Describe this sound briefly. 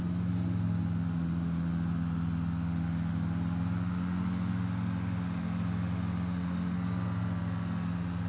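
A machine running steadily with a low, unchanging hum.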